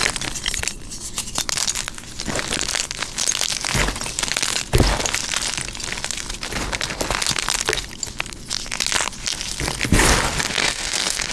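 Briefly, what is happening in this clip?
Hands crushing and crumbling blocks of white chalk into chunks and powder: an irregular run of dry crunches and crackles, with a few louder sharp cracks as pieces break.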